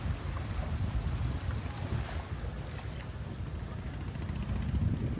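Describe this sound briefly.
Wind buffeting the microphone over small waves washing onto a rocky shore, with no speech or engine.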